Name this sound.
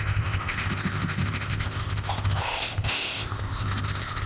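eraser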